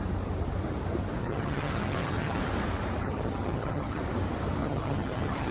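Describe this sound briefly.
Vehicle driving through floodwater, heard from inside the cabin: a steady low road-and-engine rumble.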